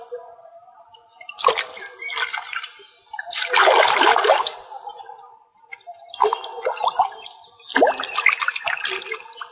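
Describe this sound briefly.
Pond water splashing and dripping as aloe vera leaves are swished and rinsed by hand.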